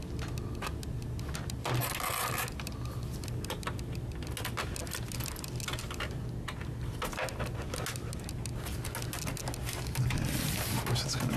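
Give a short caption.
Plastic snap clips of a laptop's bottom panel clicking and popping as a plastic guitar-pick pry tool is worked around the panel's edge.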